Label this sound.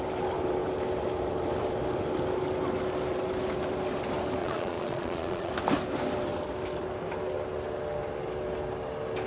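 water pump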